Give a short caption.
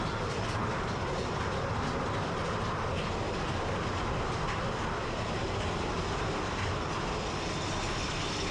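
Mine-train roller coaster running along its track: a loud, steady rumble of the cars and wheels.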